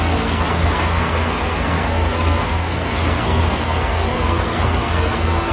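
Steady low hum with an even hiss: background noise of a large store, like ventilation fans running.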